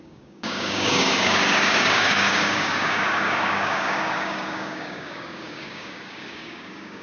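Fiat Tipo sedan driving past on a track: a whoosh of tyres and engine that starts abruptly about a second in, peaks, then fades away over a few seconds.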